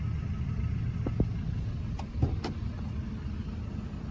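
Hino 300 Series truck's diesel engine idling steadily as a low rumble heard from inside the crew cab, with a few light knocks and clicks from handling in the cab.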